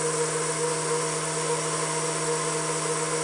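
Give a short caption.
Homemade Tesla turbine spinning at about 9,300 to 9,600 rpm on a 15 psi supply, slowly gaining speed. It gives a steady whine with several fixed tones, the lowest matching its rotation rate, over a constant hiss.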